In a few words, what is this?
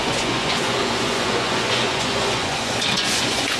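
clatter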